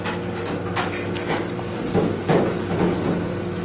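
Metal chopsticks clicking lightly against dishes while eating, with a few short clicks about a second in.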